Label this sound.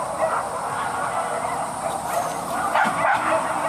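dog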